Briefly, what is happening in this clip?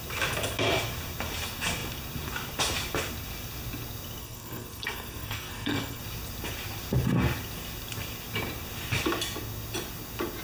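Intermittent metallic clinks and knocks of hand tools being handled and worked at a small mower engine.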